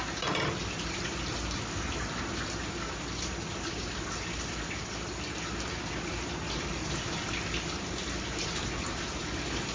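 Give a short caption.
Tap water running in a thin stream from a faucet onto a plastic cutting board and the squid being washed under it, a steady splashing.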